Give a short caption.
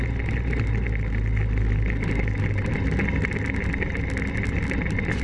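Kart cross buggy's engine running hard while driving over rough ground, heard close up from a camera mounted on the buggy, with many short knocks and rattles throughout.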